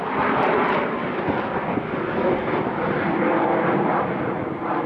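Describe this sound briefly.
Loud jet noise from the Avro Vulcan XH558's four Rolls-Royce Olympus turbojets as it flies overhead, swelling and pulsing with a wavering tone.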